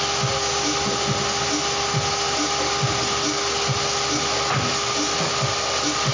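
Woodworking shop machinery, most likely the panel saw's motor and blade, running steadily without cutting: an even mechanical hum and whine with a constant hiss. Soft low thumps come through now and then as plywood pieces are handled.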